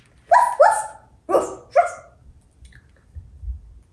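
Four short, high barks in two quick pairs, then quiet.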